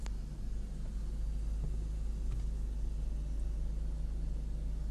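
Automatic car wash running over the car, heard from inside the cabin: a steady low rumble of the machinery with water and soap spraying on the glass and body, and one brief click just after the start.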